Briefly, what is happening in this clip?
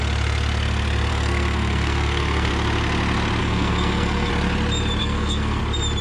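Swaraj 963 FE tractor's three-cylinder diesel engine running steadily under load while pulling an 18-disc harrow through dry tilled soil.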